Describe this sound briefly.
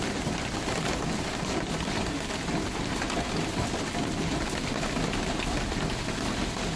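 Steady hiss of street-stall background noise with a few sharp clinks of steel utensils.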